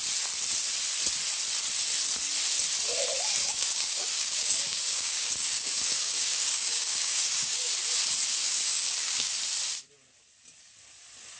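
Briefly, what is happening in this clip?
Food frying in hot oil in an aluminium kadai.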